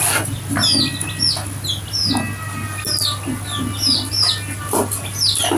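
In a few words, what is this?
bird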